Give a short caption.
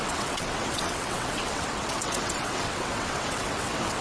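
Gentle, steady rain falling: an even hiss with scattered sharp taps of single drops.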